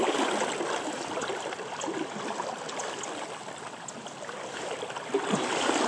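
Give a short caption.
Fast, shallow river water rushing close by, with splashing from a hooked coho salmon thrashing in the shallows as it is brought to the bank. The sound comes and goes in louder surges.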